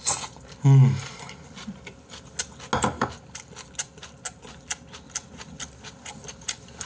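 Close-miked eating sounds: chewing with many short wet clicks and crunches, several a second. About half a second in there is a brief low hum of a voice.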